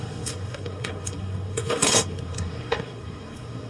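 Scattered light clicks and taps of small objects being handled on a hard craft work surface, the loudest about two seconds in, as clay pieces are set down and moved.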